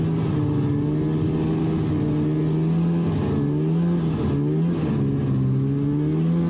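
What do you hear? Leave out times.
A 1999 Polaris snowmobile's two-stroke engine running while riding along a trail.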